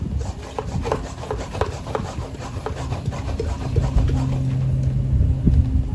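Hand-held plastic pump sprayer being worked: a quick run of short rasping strokes, about three a second, for roughly three seconds. After that a low steady hum comes in and fades again near the end.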